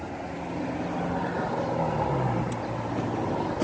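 A motor vehicle's engine running, its sound swelling over the first second and its low hum dropping in pitch about two seconds in. There are two light clicks later on.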